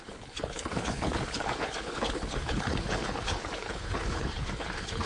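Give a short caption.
Mountain bike riding downhill on a dirt forest trail: wind rumbling on the camera microphone, tyres rolling over dirt and roots, and frequent clicks and knocks from the bike over bumps.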